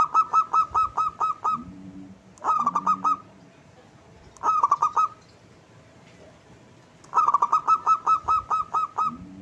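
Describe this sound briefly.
Zebra dove (perkutut) singing: about a dozen short phrases, each a quick run of clear, pitched cooing notes.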